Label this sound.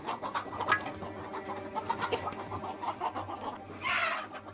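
chicken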